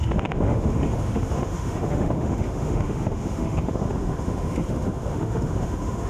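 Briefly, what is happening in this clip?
Riding a motorcycle: wind rushing over the microphone over steady engine and road noise.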